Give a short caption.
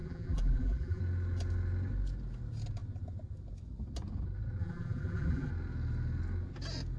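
A car engine pulling under load, heard from inside the cabin, with four swells in revs and a few sharp knocks. The knocks are the lowered car's underside striking the ground as it is driven over a slope.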